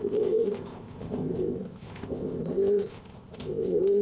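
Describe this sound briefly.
Domestic pigeons cooing in a loft.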